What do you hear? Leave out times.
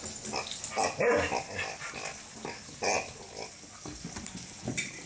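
A dog chewing and mouthing a toy, with soft clicks and crackles, and making a few short grumbling sounds.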